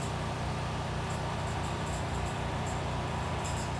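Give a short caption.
Pressure washer's engine and pump running steadily in bypass while the trigger is released.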